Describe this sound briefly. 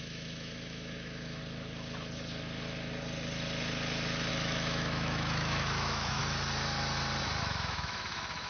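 John Deere Hydro 175 lawn tractor's engine running steadily as the tractor drives closer, growing louder.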